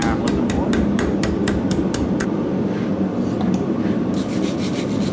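Hand hammer striking a hot steel bar on the anvil, about four ringing blows a second for some two and a half seconds, drawing the bar out to a point. After a pause, a wire brush scrubs the hot steel for about two seconds, all over a steady low rumble.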